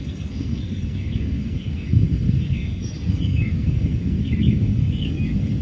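Wind blowing over the microphones as a low, uneven rumble, with songbirds chirping short, quick calls on and off throughout.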